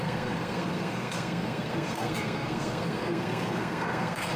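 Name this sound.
kitchenware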